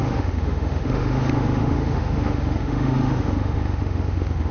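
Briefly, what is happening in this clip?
A Honda ATV's single-cylinder four-stroke engine running steadily while riding a trail.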